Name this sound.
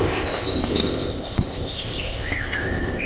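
cat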